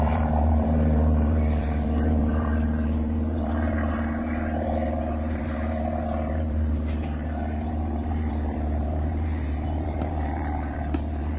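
A steady low mechanical hum throughout, with a few faint clicks near the end.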